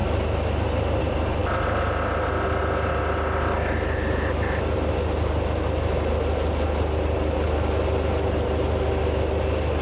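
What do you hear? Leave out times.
Hy-Line high-speed ferry's engines idling at the dock.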